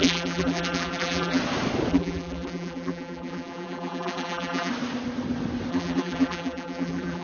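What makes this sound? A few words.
sailboat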